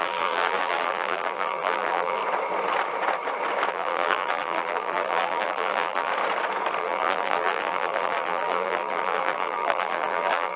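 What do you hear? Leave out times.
Steady rush of wind and road noise on the microphone of a camera riding along on a moving road bike, with a few brief clicks or rattles.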